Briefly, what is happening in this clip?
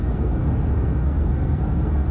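Steady cabin noise inside a Bombardier CS100 airliner on final approach: its Pratt & Whitney PW1500G geared turbofan engines and the rushing airflow as one unbroken roar, heaviest in a deep low rumble, with no change in level.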